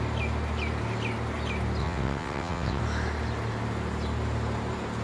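Steady low rumble of motor vehicle engines, with a bird chirping a quick run of short falling notes in the first two seconds and a few fainter ones about three seconds in.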